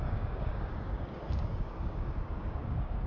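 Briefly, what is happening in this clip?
Cars driving through an intersection: a steady, dense wash of road and engine noise.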